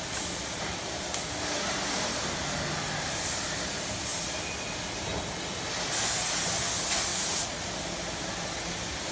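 Automatic multi-spindle drilling machine for wooden chair frames running: electric motors hum steadily while it works, with short hisses of air from its pneumatic cylinders and one longer hiss of about a second and a half some six seconds in.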